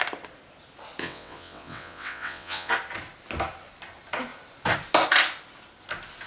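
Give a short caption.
Kitchen handling sounds: scattered knocks and clicks of cupboard doors, drawers and dishes.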